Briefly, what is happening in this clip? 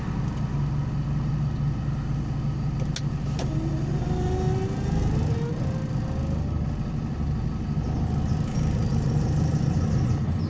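Truck engine idling steadily, heard from inside the cab while stuck in slow traffic.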